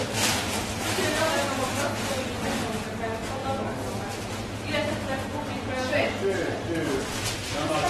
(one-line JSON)
{"title": "Poznan, Jana III Sobieskiego housing estate - long line at the bakery", "date": "2014-04-18 10:45:00", "description": "waiting in a long line at the baker's shop. the place was very busy that day due to Easter. plenty of people getting bread for holidays. shop assistants explaining the different kind of breads to customers and taking orders.", "latitude": "52.46", "longitude": "16.91", "altitude": "102", "timezone": "Europe/Warsaw"}